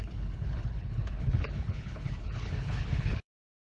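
Cabin noise of a Toyota Prado 4WD driving a rough dirt track: a steady low engine and tyre rumble with scattered small knocks and rattles over the bumps. It cuts off suddenly about three and a half seconds in.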